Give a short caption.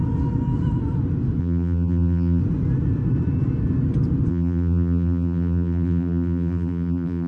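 Steady low rumble inside the cabin of a Boeing 737 airliner on final approach just above the runway: the engines and the airflow over the wing, heard from a window seat.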